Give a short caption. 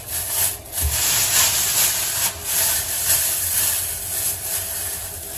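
Black plastic garbage bag rustling and crinkling in irregular crackles as it is pulled over and tucked around a pillow.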